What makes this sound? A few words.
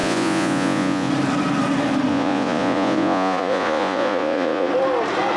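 race trucks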